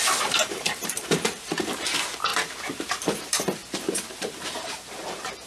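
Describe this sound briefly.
A dog moving around a person with short whines, among many quick clicks and taps.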